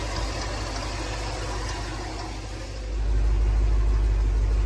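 1971 Ford F100 engine with headers idling on new Remflex header gaskets, with no exhaust-leak tick, and a rattle from the alternator. About two and a half seconds in, the deep low rumble gets much louder.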